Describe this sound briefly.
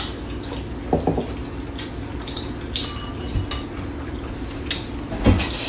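Light scattered clinks and taps of chopsticks and spoons against ceramic bowls and dishes at a meal, over a faint steady hum.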